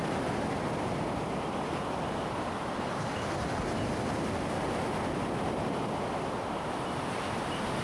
南灣, Hengchun Township - At the beach
At the beach, Sound of the waves, Birds sound
Zoom H2n MS+XY